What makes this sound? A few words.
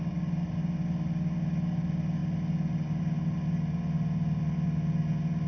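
airplane engine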